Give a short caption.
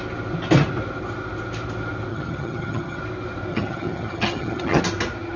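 Scattered metallic knocks and clanks as the steel frame, sections and legs of a traction bed are handled and adjusted.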